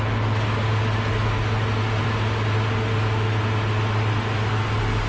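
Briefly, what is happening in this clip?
Loud, steady engine and airflow noise inside the cockpit of a Lockheed TF-104GM Starfighter, whose General Electric J79 turbojet is running in flight.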